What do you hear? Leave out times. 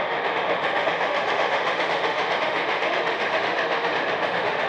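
Freight train rolling past behind a steam locomotive: a steady clatter of steel wheels on the rails.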